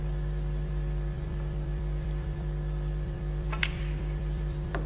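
Steady electrical mains hum, with one sharp click about four seconds in and a fainter click about a second later: snooker cue and balls striking.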